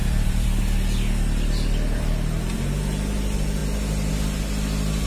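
Motor vehicle engine running steadily with a low hum, its pitch shifting slightly about two and a half seconds in.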